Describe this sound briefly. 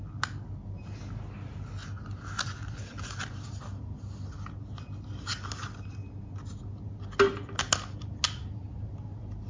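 Hard plastic water-bottle lid being handled.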